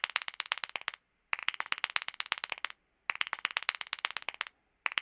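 Applause: runs of fast clapping about a second and a half long, repeated about four times with short silent breaks between.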